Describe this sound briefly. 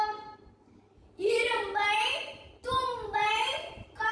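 A young girl singing solo and unaccompanied, in phrases with long held notes.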